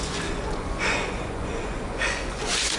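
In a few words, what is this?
breathing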